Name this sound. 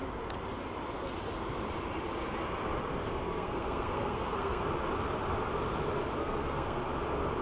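metro train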